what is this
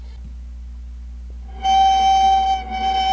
viola multisample 1 CEG 4 octaves no EQ
i am playing on a viola softly on C E and G across 4 octaves without applying EQ recorded with a dynamic microphone in my room with a computer using my hands to play the instrument
bow, strings, viola